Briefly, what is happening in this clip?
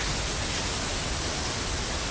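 Steady wind noise on the microphone: a dense, even hiss with a low rumble beneath it.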